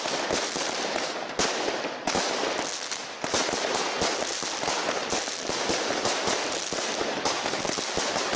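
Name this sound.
fireworks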